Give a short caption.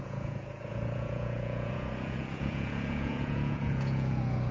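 ATV engine running and pulling away, towing a 10-foot log slung under a wheeled log arch uphill. The engine note grows steadily louder as the quad drives up and past.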